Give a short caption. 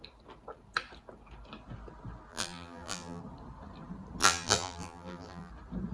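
Close-up mouth sounds of eating okra and egusi soup with fufu by hand.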